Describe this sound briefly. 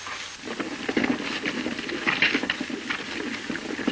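Hoofbeats of a herd of horses running at a gallop.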